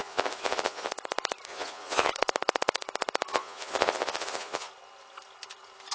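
Black Doll carbon laser peel handpiece firing rapid pulses against the face, each pulse a sharp snap, about ten half a second in runs with brief pauses.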